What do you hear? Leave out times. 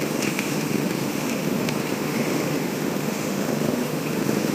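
Kitten purring faintly and steadily.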